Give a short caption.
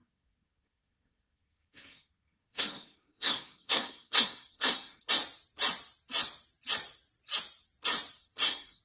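A cat sneezing over and over in a fast fit.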